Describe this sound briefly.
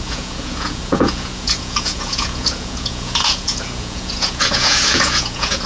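Close-miked eating.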